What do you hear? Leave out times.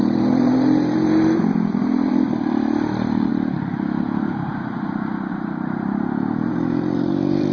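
Freshly rebuilt first-generation Honda QA50 minibike's small single-cylinder four-stroke engine running as it is ridden, its note rising and falling with the throttle.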